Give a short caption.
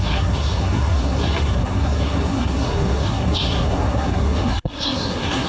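Small birds chirping over steady outdoor background noise.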